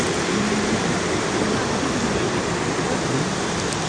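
Mountain stream rushing over rocks and small cascades, a steady, even noise of running water.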